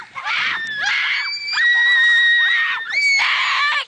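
Children screaming: a run of high-pitched screams, the longest held for about a second in the middle, cut off at the end.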